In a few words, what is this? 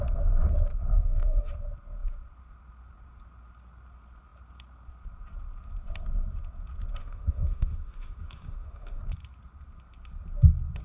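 dog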